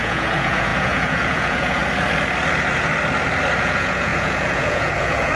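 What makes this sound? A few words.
tractor engine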